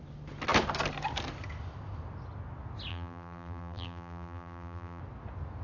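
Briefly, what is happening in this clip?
A front door being unlatched and opened.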